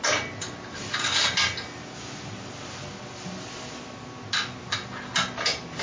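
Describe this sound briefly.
Metal clinks and scrapes of a bicycle bottom bracket chamfer tool being fitted through a steel bottom bracket shell: the threaded rod, coil springs and nuts knock and rub as it goes together.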